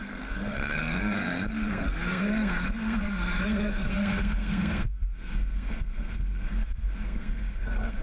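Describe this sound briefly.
Motocross bike engine revving hard and easing off again and again as the rider accelerates and shifts, the pitch rising and falling over and over, with a steady low wind rumble on the on-board microphone.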